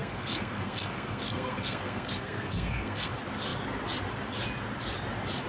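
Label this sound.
scissors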